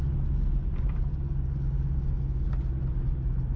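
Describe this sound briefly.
Car engine and tyre noise heard from inside the cabin while driving on a country road, a steady low hum.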